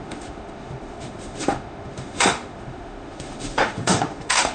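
Chef's knife slicing through fresh ginger root and knocking on a wooden cutting board: two single cuts, then a quicker run of about five near the end.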